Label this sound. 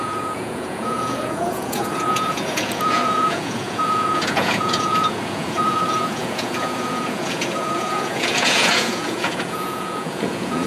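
forklift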